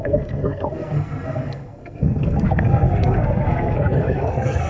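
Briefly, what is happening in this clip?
Scuba diver breathing through a regulator.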